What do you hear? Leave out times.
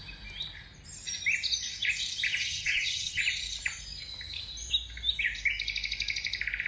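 Songbirds singing.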